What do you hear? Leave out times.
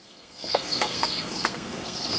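Small birds chirping over and over in the background, with a few faint clicks.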